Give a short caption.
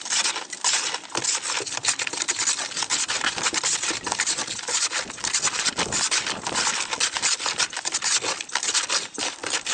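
Recycled stone hardcore being unloaded by hand from the back of a van: a dense, irregular clatter of stones knocking together.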